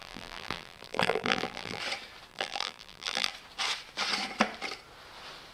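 Oil filter housing cover on a Mercedes M113 V8 being gripped and turned by hand. There is a run of short scraping and clattering knocks from about a second in until about four and a half seconds in.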